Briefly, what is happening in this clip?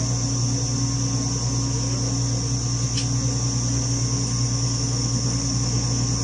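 Steady mechanical hum of a Dimension RxL clinical chemistry analyzer standing powered on, its fans and internal motors running, with a low drone and a thin high whine and a couple of faint ticks.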